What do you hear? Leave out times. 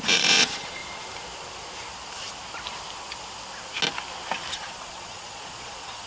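Handling noises from an angler's tackle and bait.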